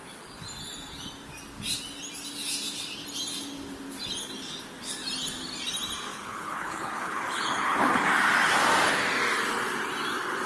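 Birds chirping repeatedly over outdoor background noise. A passing vehicle swells to its loudest about eight seconds in, then fades.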